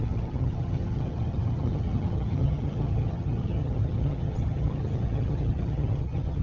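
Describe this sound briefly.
Steady low rumble of a car driving slowly, road and engine noise heard from inside the cabin.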